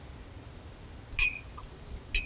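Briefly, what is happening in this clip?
Small ceramic bowl clinking as chopped spring onions are shaken and scraped out of it: a few light taps.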